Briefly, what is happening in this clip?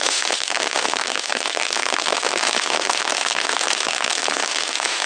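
Steady rain in a forest.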